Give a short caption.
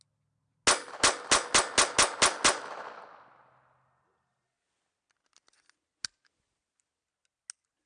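Beretta Bobcat 21A .22 LR pistol firing.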